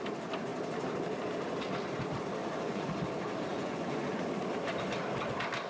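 Ride-on miniature railway train running along its narrow-gauge track: a steady rumble of wheels on rail with a few scattered clicks.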